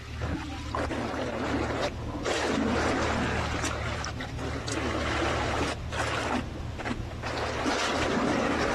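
Sea waves washing at the water's edge, mixed with wind rumbling on the microphone, with two louder surges: about two and a half seconds in and near the end.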